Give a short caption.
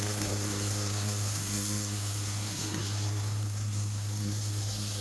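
Cub Cadet XT1 riding lawn mower's engine running steadily as it drives over the lawn, picking up wet leaves into its bagger.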